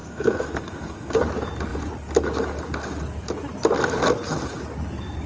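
Recoil starter of a Yard Machines push mower being pulled over and over, about once a second, each pull a short whirring swish as the engine spins freely with its spark plug out. The stiff, weather-gummed starter has just been sprayed with penetrating oil to free it.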